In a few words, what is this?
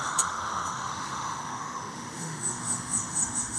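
songbird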